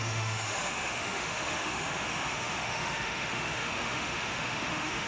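Truck engine running the hydraulics of a Fassi F245A truck-mounted knuckle-boom crane while the boom is extended on its third control lever: a loud, steady mechanical noise, with a low hum that stops just under half a second in.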